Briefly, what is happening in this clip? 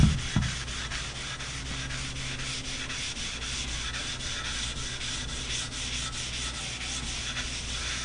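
Applicator pad rubbing oil finish onto a walnut board in wiping strokes.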